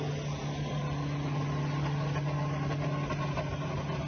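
Pickup truck engines held at high revs under heavy load while one pickup tows another out of soft sand, wheels spinning. A loud, steady drone that holds one pitch throughout.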